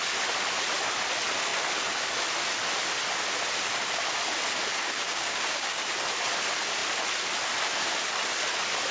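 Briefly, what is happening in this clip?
A small waterfall spilling down stepped rock ledges into a pool: a steady rush of running water.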